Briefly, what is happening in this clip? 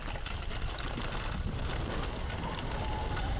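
Downhill e-bike run heard from an on-board camera.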